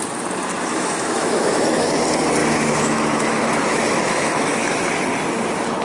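Motor vehicles passing close by on a road, engine noise swelling to a peak about two seconds in and then easing off to a steady running sound.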